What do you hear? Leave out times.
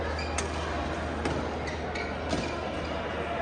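Badminton rally.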